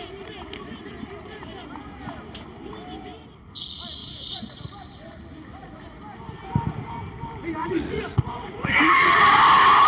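Players' and coaches' shouts carrying across a nearly empty football stadium, with a referee's whistle blown once, briefly, about four seconds in. About nine seconds in, loud shouting breaks out as the ball goes into the goalmouth.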